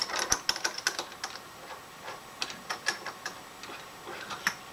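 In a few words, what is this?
drill chuck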